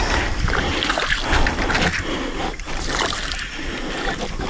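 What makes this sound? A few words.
water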